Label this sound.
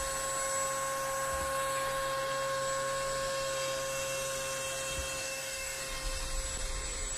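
model boat motor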